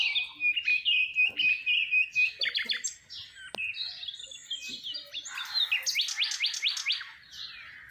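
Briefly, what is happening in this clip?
Alexandrine parakeet chirping and chattering almost without pause: a stream of high whistles, squeaks and quick trills, with a few short lulls.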